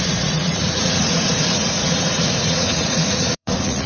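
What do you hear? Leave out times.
Kitchen tap running steadily into a stainless steel sink, the stream splashing over button mushrooms being rinsed by hand in a plastic colander.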